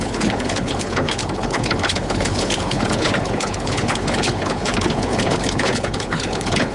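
Heavy rain pelting a vehicle's roof and windshield: a dense, steady hiss broken by many sharp individual drop impacts.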